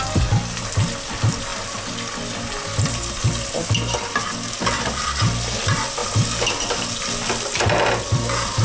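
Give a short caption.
Vegetable curry sizzling in hot oil in a pan while being stirred, the spoon knocking and scraping against the pan again and again.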